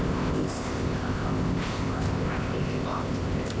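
Steady low mechanical rumble with a constant hum, like an engine running nearby, under open-air ambient noise.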